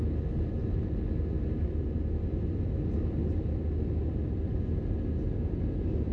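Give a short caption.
Airbus A320-200 cabin noise during the climb after takeoff: the jet engines and the rush of air make a steady, unchanging low rumble, heard from inside the cabin at a window seat over the wing.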